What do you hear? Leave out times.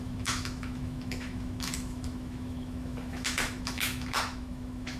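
Peregrine falcon feeding on quail meat: irregular sharp clicks and snaps of its beak tearing at meat and bone, some in quick runs of three or four, over a steady low hum.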